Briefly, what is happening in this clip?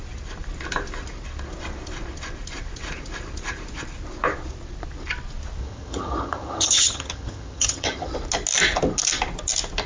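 A motorcycle's front radiator grill is being fastened by hand with a small hex key.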